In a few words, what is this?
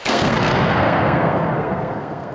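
explosion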